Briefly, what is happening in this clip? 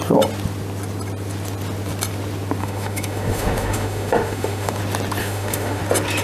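Chef's knife cutting through a crisp potato rösti roll and knocking on a wooden cutting board, a few short sharp taps spread out with pauses between.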